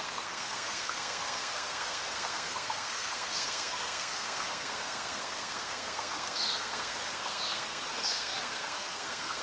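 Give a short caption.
Steady rain falling, an even hiss of many drops. A few short, sharp sounds stand out over it.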